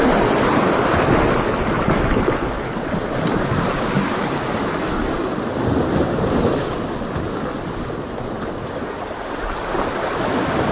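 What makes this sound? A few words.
sea waves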